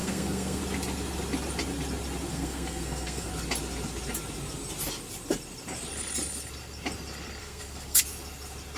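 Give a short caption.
A road vehicle's engine heard from inside the cab while driving.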